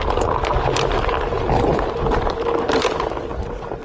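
Skateboard wheels rolling over a packed dirt trail: a steady low rumble with small clicks and rattles from grit and roots, a steady hum underneath, and a sharper knock about three seconds in.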